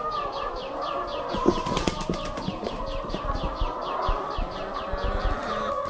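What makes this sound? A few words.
chickens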